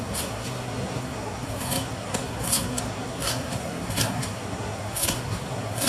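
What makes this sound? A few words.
scissors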